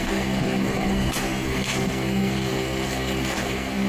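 Scissors cutting through packing tape and plastic wrapping on a parcel, with two sharp snips or rips about a second and a half and two seconds in and a lighter one later, over a steady low hum.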